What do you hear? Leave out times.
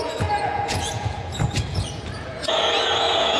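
Basketball game broadcast audio: a ball being dribbled on a hardwood court.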